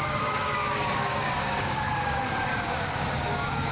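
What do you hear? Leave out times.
Several fire truck and ambulance sirens wailing at once, their pitches rising and falling out of step with each other. Beneath them is the steady rumble of the passing trucks' engines.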